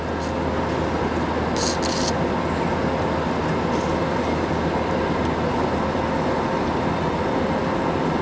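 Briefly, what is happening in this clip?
Steady cabin noise of an Airbus A320 in flight: the even rush of engines and airflow with a low hum underneath.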